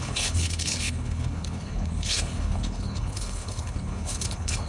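Knife cutting the juicy stalks of elephant-ear (bon) plants amid rustling leaves and stems, with a few crisp snaps, the sharpest a little over two seconds in.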